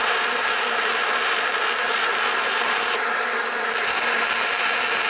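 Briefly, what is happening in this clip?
MIG welder arc crackling and buzzing steadily as weld is laid on the worn end of a lathe clutch shaft to build it up for re-machining.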